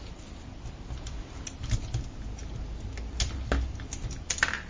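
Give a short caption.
Screwdriver backing out small screws from a laser printer fuser's metal cover.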